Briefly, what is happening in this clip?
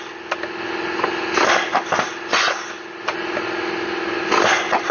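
CAT 7155 16-speed transmission's air-shift valve body cycling through gears.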